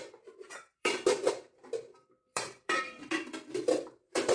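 Clean pots, pans and dishes clattering as they are stacked and put away: about a dozen sharp clanks, one leaving a short ring about two seconds in.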